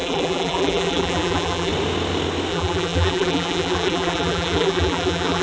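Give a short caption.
The Dornier Do X model's twelve 10 cc OS engines running steadily on the ground while the model is held.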